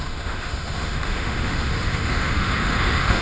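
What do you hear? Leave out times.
Snowboard sliding and carving over packed snow: a continuous scraping hiss that swells and eases several times with the turns, over a steady low rumble of wind on the microphone.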